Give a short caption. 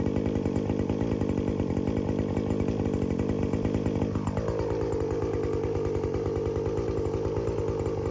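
Shindaiwa RM3032 30.5cc two-stroke brush cutter running at high revs with its nylon-cord head cutting grass.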